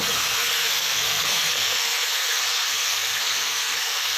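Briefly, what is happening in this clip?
Green beans sizzling steadily as they are stir-fried in hot oil in a metal pot, stirred with a few faint knocks of the utensil against the pot.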